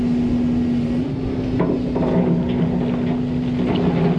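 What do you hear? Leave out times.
Volvo EC300EL hybrid excavator's diesel engine running steadily.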